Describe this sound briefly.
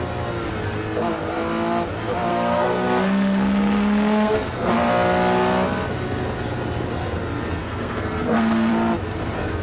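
Porsche 911 RSR's flat-six engine heard from inside the cockpit at full rally pace, revving up through the gears with a sharp drop in pitch at each shift, easing off and pulling hard again several times.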